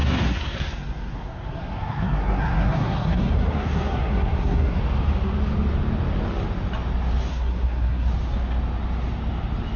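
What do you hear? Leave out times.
Street traffic: a steady low engine rumble.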